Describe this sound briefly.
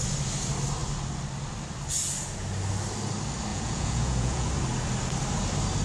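Road traffic heard from inside a car: steady engine and road noise with a low hum, a bus close alongside.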